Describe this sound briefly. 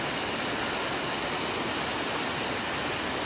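Small waterfall and stream rushing steadily, an even wash of water noise.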